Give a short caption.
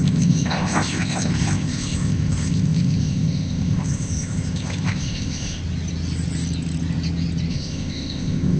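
Angler playing a hooked fish on a spinning rod: intermittent short high-pitched reel and line noise over a steady low motor hum.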